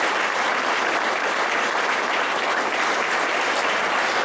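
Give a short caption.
Audience applauding.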